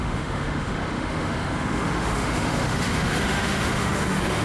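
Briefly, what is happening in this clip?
Street traffic: a steady wash of motor vehicles passing by.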